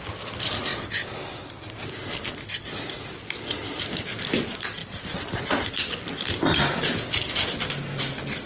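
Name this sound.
handling noise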